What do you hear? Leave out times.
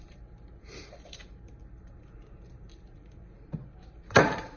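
Pomelo segment membranes being peeled apart by hand: small tearing and crackling sounds.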